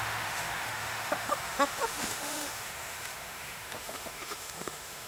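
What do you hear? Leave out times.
Domestic hens clucking softly.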